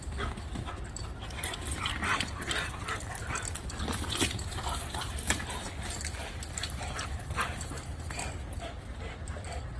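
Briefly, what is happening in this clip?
Two dogs romping together: scattered short scuffles, huffs and little dog vocal noises throughout, over a steady low rumble.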